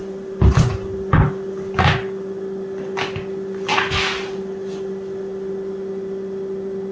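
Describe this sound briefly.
Footsteps of Adidas F10 TRX firm-ground soccer cleats with moulded studs on a laminate floor.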